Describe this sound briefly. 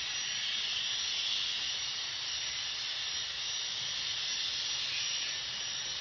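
Model Union Pacific gas-turbine locomotive's sound system playing a steady hissing rush with a high whine, along with the freight train running on the layout's track.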